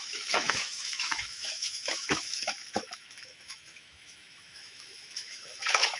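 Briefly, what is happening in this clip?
Footsteps splashing and sloshing through shallow creek water, with irregular knocks and rustles from walking through brush.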